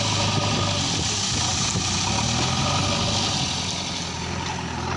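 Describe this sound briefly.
JCB 3DX backhoe loader's four-cylinder diesel engine running under load as it scoops and lifts soil.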